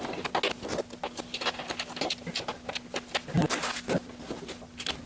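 Sped-up room sound of flat-pack desk assembly: quick small clicks, taps and rustles of panels, hardware and papers being handled, over a faint steady hum. The two loudest knocks come about a second in and past halfway.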